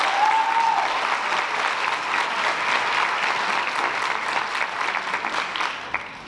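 Audience applauding, with a short high call about half a second in; the clapping dies down near the end.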